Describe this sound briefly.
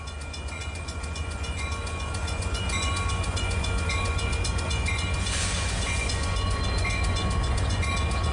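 Railroad crossing bells ringing steadily over the low rumble of a passing freight train.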